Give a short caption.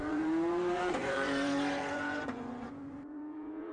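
Porsche 991 GT3's naturally aspirated flat-six through an ARMYTRIX valvetronic exhaust, pulling through the gears: the pitch climbs in each gear and drops at each upshift.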